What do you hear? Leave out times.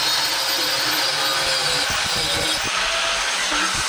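Angle grinder cutting through the metal housing of a Prius electric power steering column, a loud steady grinding hiss.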